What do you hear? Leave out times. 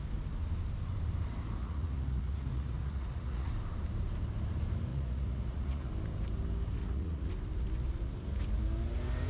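City street traffic: cars passing over a steady low rumble.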